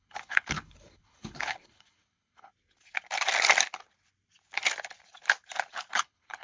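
Pencils rattling and clacking against each other and against a pencil box as it is handled and its front panel is lifted away. The sound comes as short scrapes and clacks, with one longer scrape about three seconds in and a quick run of clicks near the end.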